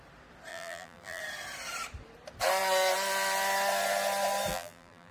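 Battery-powered handheld strapping tool tightening a plastic strap around a bale: two short runs of its motor, the second falling slightly in pitch as the strap draws tight, then a louder steady buzz for about two seconds as it friction-welds the strap, cut off with a click.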